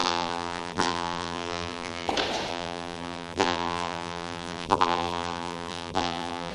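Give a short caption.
Tennis rally on an indoor carpet court.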